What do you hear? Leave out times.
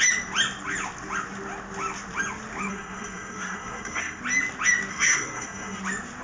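Twelve-day-old Scottish terrier puppies squeaking and whimpering.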